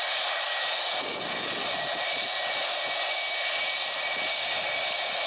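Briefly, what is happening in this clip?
Boeing 757 freighter's jet engines running at low power as it taxis.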